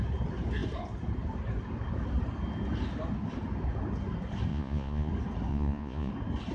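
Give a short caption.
Running noise of a JR West Special Rapid electric train at speed, heard from the front of the train: a steady low rumble of wheels on rail with irregular light clicks and knocks.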